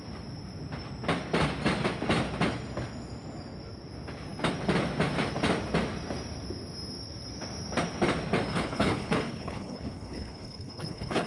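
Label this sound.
train wheels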